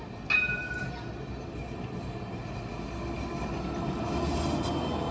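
Alstom Citadis X05 tram running on its rails, a steady rumble that grows louder as it comes closer. A brief, sharp high-pitched sound cuts in about half a second in.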